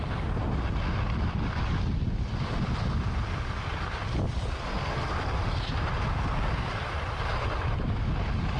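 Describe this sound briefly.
Heavy wind buffeting the microphone while skiing downhill.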